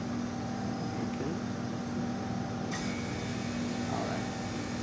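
Steady hum of a running FBM Proxima chocolate tempering machine, with a constant low tone under it. A light click about three seconds in.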